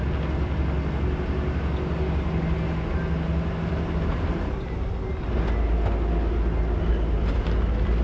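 Bus engine and road noise heard from inside the moving bus: a loud low rumble that eases briefly about five seconds in, then picks back up, with a few sharp clicks near the end.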